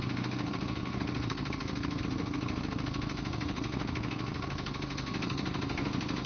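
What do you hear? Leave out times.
Roof-bolting drill rig running steadily in a coal mine: a loud, unbroken machine noise with a constant hum under it.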